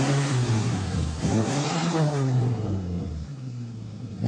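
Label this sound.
car engine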